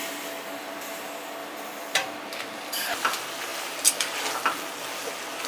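Metal tongs tossing spaghetti in cream sauce in a frying pan, giving a handful of sharp clicks against the pan over a faint steady hiss of the simmering sauce.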